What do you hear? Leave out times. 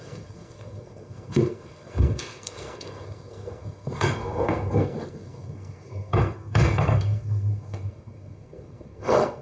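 A slotted spatula scraping and knocking in a frying pan and against a plate as a cooked omelette is lifted out and slid onto the plate.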